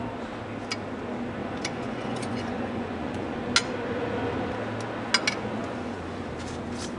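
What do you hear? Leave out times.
Metal tongs clinking against a glass baking dish.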